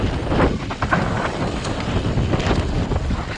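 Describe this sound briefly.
Wind buffeting the mountain bike's camera microphone over the rumble of tyres on a dirt trail.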